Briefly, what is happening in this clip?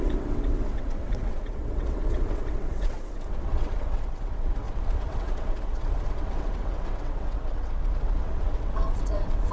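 Bailey motorhome driving at road speed, heard from inside the cab: steady engine and tyre noise with a heavy low rumble.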